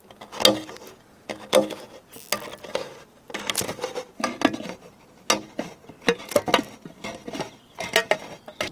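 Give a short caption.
Swiss Army knife can opener cutting around the lid of a tin can with the classic down-and-up levering stroke.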